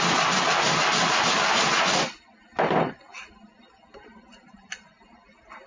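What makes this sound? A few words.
sanding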